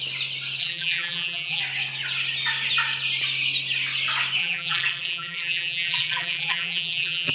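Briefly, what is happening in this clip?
A flock of desi chicken chicks peeping continuously as they feed: a dense chorus of overlapping high cheeps, many of them falling in pitch.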